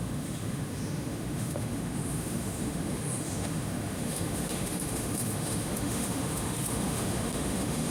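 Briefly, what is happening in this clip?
Outdoor ambience.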